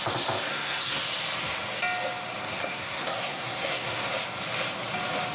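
Fried rice sizzling in a hot wok with soy sauce just added, while a wooden spatula stirs and scrapes it round the pan; the hiss of the frying runs steadily throughout.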